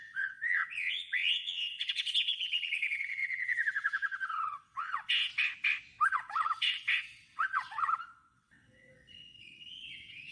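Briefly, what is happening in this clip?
White-rumped shama singing loud, varied phrases of rapid repeated whistled notes and falling glides, with short pauses between phrases.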